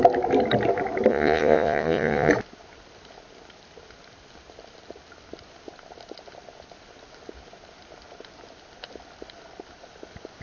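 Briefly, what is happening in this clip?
Underwater bubbling and gurgling of a diver's exhaled air bubbles at the camera, heard through its housing. Knocks and a short loud burst come first.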